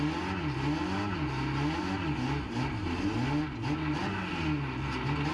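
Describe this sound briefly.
Banger racing car's engine heard from inside the stripped cabin, revving hard, its pitch sweeping up and falling back again and again.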